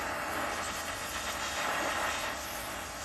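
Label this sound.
brazing torch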